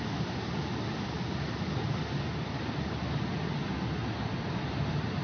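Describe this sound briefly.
Fast ferry underway: the fastcraft's engines running as a loud steady drone with a high whine.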